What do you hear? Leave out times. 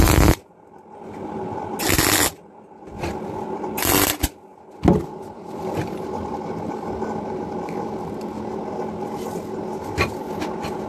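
MIG welder arc crackling as a 3 mm steel repair plate is welded onto the chassis rail.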